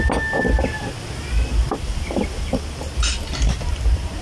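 Kitchen knife and oyster shells clicking and knocking against a wooden cutting board as oysters are opened and cleaned: a few scattered sharp knocks, the loudest just after the start.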